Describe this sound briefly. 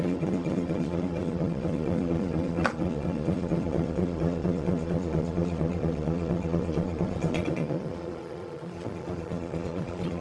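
Metal lathe with a four-jaw chuck running, its tool turning a steel part.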